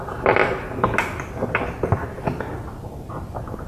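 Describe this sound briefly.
Flathead screwdriver prying at a plastic push-in clip on a car's radiator support trim cover.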